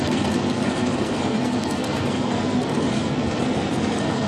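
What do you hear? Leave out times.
Airbus A380-800 cabin noise on landing.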